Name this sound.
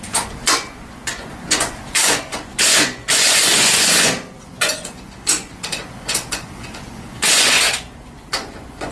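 impact driver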